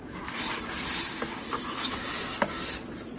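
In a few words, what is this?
cardboard box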